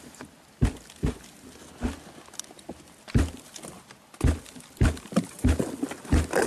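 Dull thumps and rustling crackles of people shifting around a rotting log, sparse at first and then coming about one or two a second after about two and a half seconds in, with a louder spell of crackling near the end.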